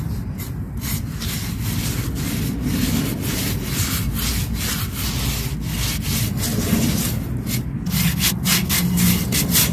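Sponge scrubbing a thin mortar slurry onto a terracotta pot: rough, irregular rubbing strokes, coming faster near the end.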